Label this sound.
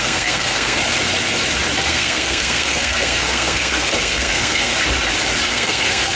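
washing machine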